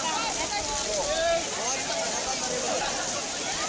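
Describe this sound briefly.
A crowd of children, many overlapping voices shouting and chattering at once.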